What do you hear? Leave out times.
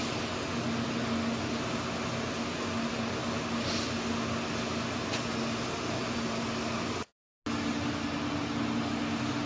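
Steady machine hum with fan noise from running equipment, with a few brief faint hisses.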